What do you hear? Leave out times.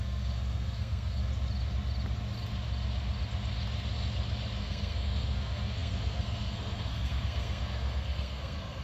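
Diesel freight train approaching from a distance: a low, steady rumble with a faint engine drone above it.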